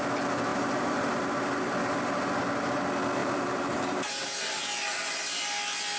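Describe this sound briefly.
Laimet 120 sawmill sawing through a log on its carriage.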